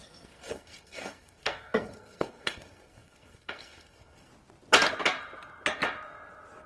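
Steel clinks and clanks of a bearing race driver tool knocking against the race and the steel wheel hub as it is set in place for pressing. Several light knocks are followed by two louder clanks about four and a half and five and a half seconds in, the second leaving a metallic ring that slowly fades.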